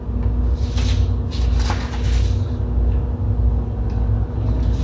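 Steady low rumble with a faint, even hum, and a few faint brief handling noises about one and two seconds in.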